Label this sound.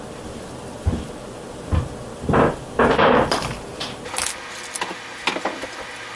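printer mechanism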